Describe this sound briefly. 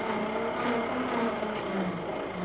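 A motor running steadily with a humming, wavering pitch, starting abruptly.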